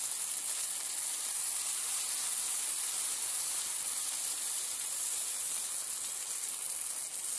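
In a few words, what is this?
frying batter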